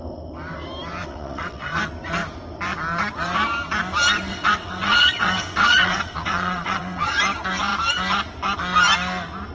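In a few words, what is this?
goose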